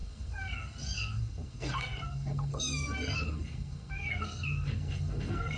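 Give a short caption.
Bengal kittens mewing faintly.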